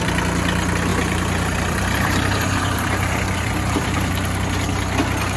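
Compact tractor engine running steadily at a low, even speed as the tractor drives slowly along.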